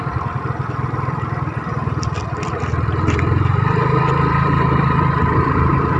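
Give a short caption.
Motorcycle engine running steadily at low road speed.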